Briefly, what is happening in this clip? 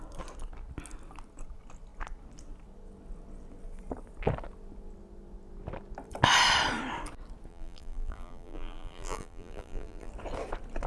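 Close-miked eating: chewing and biting on spicy fried noodles and cheese rice, with many small clicks of chopsticks and a spoon against a stone pot.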